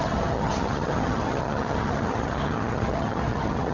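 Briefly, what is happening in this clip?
Steady road traffic noise from cars and a bus driving past on a multi-lane road.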